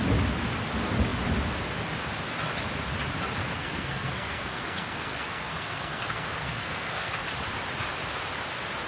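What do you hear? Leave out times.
Heavy monsoon rain falling steadily.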